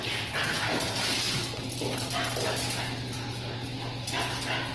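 A dog running around a bare, hard-floored room. Faint, irregular short sounds of its paws and small dog noises come through over a steady low hum.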